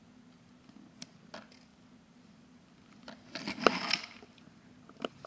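Camera handling noise: a few light clicks and a brief rustle about three and a half seconds in as the camera is pushed close to the toy, over a faint steady low hum.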